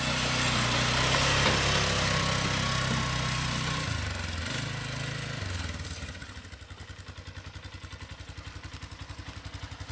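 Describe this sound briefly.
Polaris Sportsman ATV engine running.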